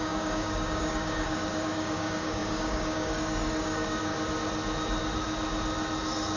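Mini CNC router's spindle running steadily as its end mill cuts into a wooden block, over the steady drone of a Henry vacuum used for dust extraction.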